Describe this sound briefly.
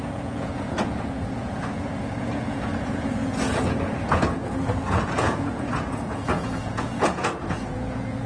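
JCB crawler excavator's diesel engine running steadily, its pitch dipping briefly a couple of times as it takes load, with repeated sharp knocks and clanks as the bucket and tracks shift rocks and a boulder.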